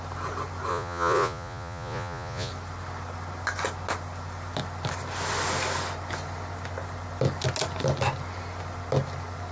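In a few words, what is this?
pen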